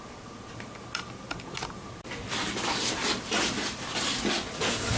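A few light clicks, then a quick, irregular run of scratchy rustles from about two seconds in: a cat stirring and stretching on a cardboard sheet, its paws and fur scraping the cardboard.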